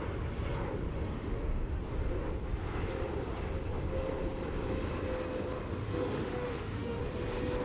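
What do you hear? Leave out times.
Boeing 777-300ER's GE90 turbofan engines on final approach, passing low overhead: loud, steady jet noise with a whining tone that slides slowly down in pitch.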